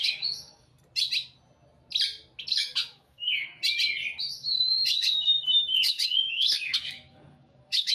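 Long-tailed shrike singing its full repertoire of mimicked phrases: short bursts of rapid, high chattering and whistled notes with brief pauses, and a longer run of drawn-out whistles in the middle.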